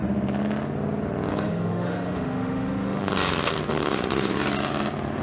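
Engineless right-hand-drive Subaru Legacy wagon rolling as it is pushed by hand, its loose driveshaft dragging and scraping on the road beneath it, with a steady low hum. A louder scraping rush comes a little past halfway.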